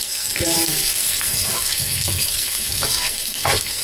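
Sliced chorizo sizzling steadily in hot olive oil in a non-stick frying pan. A slotted spatula knocks against the pan a couple of times near the end.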